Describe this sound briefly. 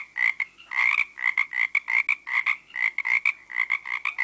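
Recorded housefly buzzing effect.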